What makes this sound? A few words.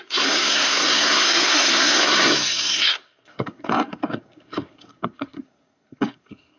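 cordless drill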